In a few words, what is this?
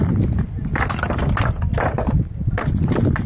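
rocks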